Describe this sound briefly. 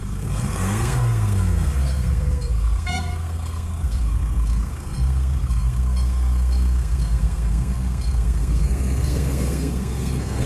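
RegioSpider diesel railcar approaching and rolling onto the level crossing, its engine giving a steady low drone.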